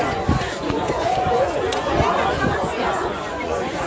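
Several people chatting at once, overlapping voices with no single clear speaker.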